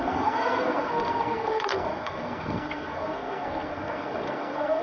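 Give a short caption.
A siren wailing, slowly rising and falling in pitch.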